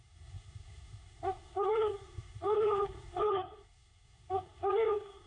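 An owl hooting: two phrases, each a short lead note followed by three longer hoots that rise slightly and fall in pitch.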